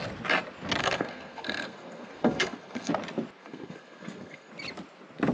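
Footsteps on the weathered wooden planks of a narrow suspension footbridge, irregular knocks as the loose boards take each step, with the bridge creaking.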